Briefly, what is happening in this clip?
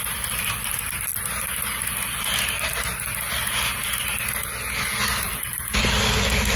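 HO-scale model passenger coaches rolling over sectional track, making a faint, irregular ticking and rattling as their wheels cross the rail joints.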